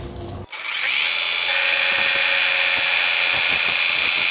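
Metal lathe spindle running with a steady high whine, winding up to speed about a second in, while a flat file is held lightly against the spinning adapter bushing for a final finishing touch.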